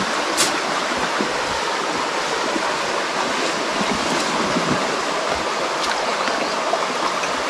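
Steady rush of a small creek's running water, with a faint click about half a second in.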